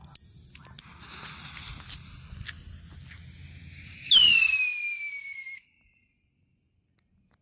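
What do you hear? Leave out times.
Two Dragon whistling rockets launched one after the other.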